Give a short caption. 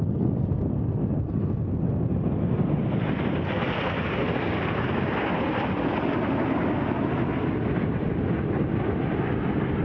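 Military jet aircraft flying over: a steady jet noise.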